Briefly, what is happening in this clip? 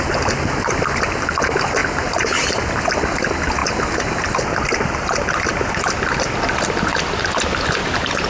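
A dog and a person on foot splashing through a shallow, trickling creek, with irregular steps and scuffs throughout and a few louder splashes later on.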